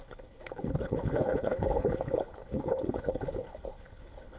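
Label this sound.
water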